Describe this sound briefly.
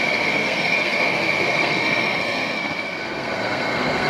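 Radio-controlled MAN box truck model driving, with a steady engine-like drone from its sound module mixed into the constant din of a busy exhibition hall.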